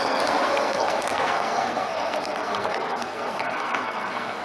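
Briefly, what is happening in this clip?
OO gauge model train running past on the layout's track.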